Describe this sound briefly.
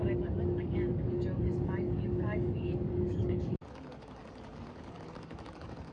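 Airliner cabin noise in flight.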